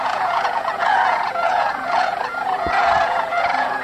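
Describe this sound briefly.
A large flock of sandhill cranes calling, with many overlapping calls forming a dense, continuous chorus.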